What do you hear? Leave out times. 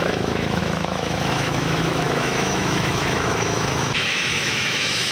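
Eurocopter EC135 helicopter hovering and setting down: loud, steady rotor and turbine noise.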